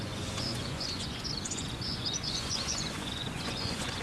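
Small birds chirping, many short high calls in quick succession, over a faint steady low outdoor rumble.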